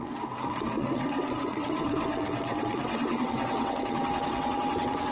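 1933 Singer 221 Featherweight sewing machine, running on its original motor, stitching steadily through fabric: a fast, even clatter of the needle and hook over the motor's whine, stopping abruptly near the end.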